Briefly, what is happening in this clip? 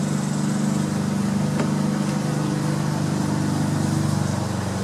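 Steady hum of a motor running at constant speed, a few low pitches held without change.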